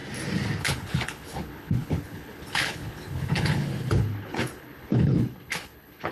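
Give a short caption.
Irregular clicks, knocks and rubbing as things on a desk are wiped with a cloth, picked up and set down, an electric kettle and its cord among them.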